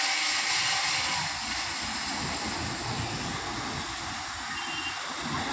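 Gravel sliding and pouring out of a tractor trolley's tipped-up bed: a steady rushing hiss with rumbling underneath, slightly louder for the first second and a half.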